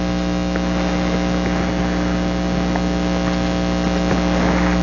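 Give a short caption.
Steady electrical hum made of several even tones.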